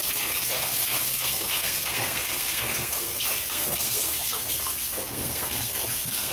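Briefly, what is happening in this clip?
Water spraying from a hose onto pigs and a wet concrete floor.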